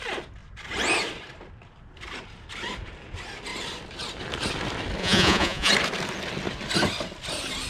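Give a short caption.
Traxxas E-Maxx RC monster truck's VXL 3500kv brushless motor on 4S, whining up and down in pitch in repeated bursts as the throttle is punched and let off.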